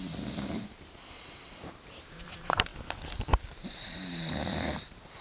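Sleeping bulldog snoring: two snores about a second long each, one near the start and one about four seconds later. Between them come a few sharp clicks and a knock.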